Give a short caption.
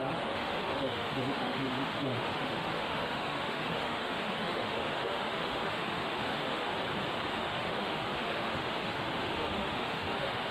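Steady, heavy night rain pouring down on a garden and yard, a dense even hiss.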